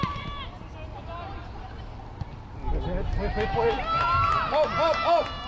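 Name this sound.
shouting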